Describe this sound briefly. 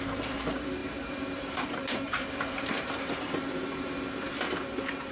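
HP LaserJet 1320 laser printer running as it prints pages.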